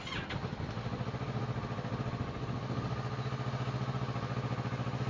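Kawasaki Z650's parallel-twin engine starting up and settling into a steady idle.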